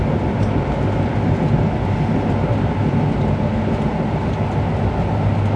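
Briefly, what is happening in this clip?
Steady running noise inside a First Great Western High Speed Train passenger coach travelling at speed: wheels on the rails with a low, even hum.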